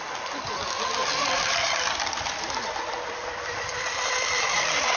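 Racing model boat's motor running flat out across the water: a steady high whine over a rushing spray-and-wind noise, swelling twice as the boat passes.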